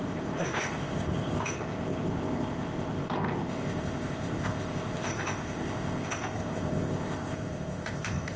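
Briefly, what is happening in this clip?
Tape-applicator machine with a roller conveyor table running: a steady mechanical hum with a steady tone, with sharp clicks and clacks at irregular intervals as the applicator heads work and the box blanks move along the table.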